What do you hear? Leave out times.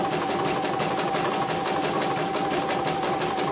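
CNY computerized embroidery machine stitching steadily: a fast, even run of needle strokes over a constant motor whine. The machine is running smoothly again after being repaired from a total jam.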